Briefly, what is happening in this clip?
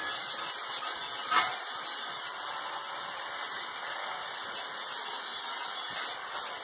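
Handheld angle grinder grinding the edge of a steel cylinder, the shell of a gas forge, with a steady hiss and a few brief dips as the disc comes off the metal.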